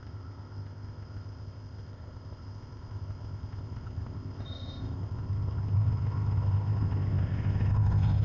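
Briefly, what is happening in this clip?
A vehicle engine rumbling low and growing steadily louder as it comes closer.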